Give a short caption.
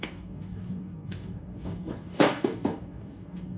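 Kitchen handling noises as hot sauce is measured out with a spoon into the pans: a few light clicks and knocks.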